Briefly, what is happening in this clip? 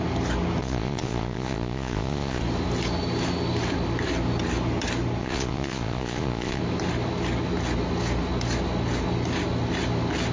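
A metal spatula scraping and tapping across an ice cream base as it is spread flat on a frozen rolled-ice-cream cold plate.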